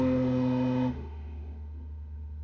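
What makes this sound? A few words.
ship horn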